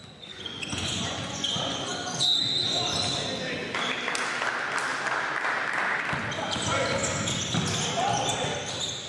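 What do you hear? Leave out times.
Basketball being dribbled and bounced on a gym's hardwood floor during a game, with players' voices calling out, all ringing in a large echoing hall.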